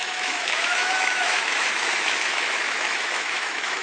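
Audience applauding: steady clapping from a crowd that eases off slightly near the end.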